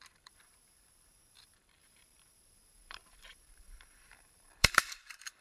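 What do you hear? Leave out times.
Rustling in marsh grass.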